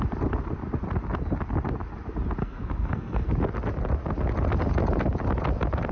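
Wind buffeting the microphone from a moving pickup truck, over a steady low rumble of road noise; it gets louder a little past halfway.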